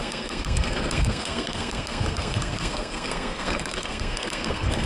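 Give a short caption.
Mountain bike rolling down a dry dirt singletrack: tyres crunching over loose dirt and the bike rattling over bumps, with frequent sharp ticks.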